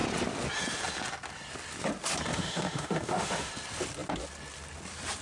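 Handling noises from work on a car's interior wiring and trim: rustling with scattered clicks and knocks, and one sharp click about four seconds in.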